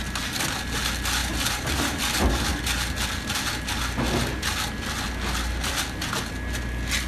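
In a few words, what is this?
frying pan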